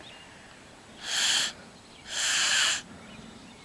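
Two breathy blows through a blade of grass held between cupped thumbs, about a second in and again near two seconds in, mostly a rush of air with no clear whistle tone: the grass blade is not catching into a squeal.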